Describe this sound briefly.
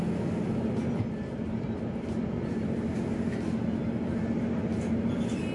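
City bus engine running with a steady low hum, heard from inside the bus.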